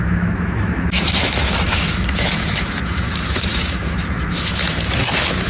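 Packaging or wrapping being crinkled and rustled by hand, starting about a second in and going on in irregular crackly bursts, over a low steady hum.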